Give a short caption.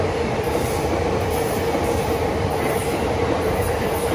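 JR Chuo Line rapid commuter trains (E233 series) running past on the tracks: a continuous running noise of wheels and motors with a steady hum.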